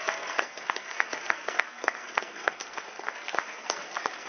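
Audience applauding, with one pair of hands clapping close by at about three claps a second over the general applause.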